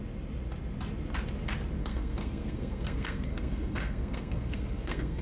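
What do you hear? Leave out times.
Tarot cards being shuffled and laid down on a table: a run of light card clicks and taps.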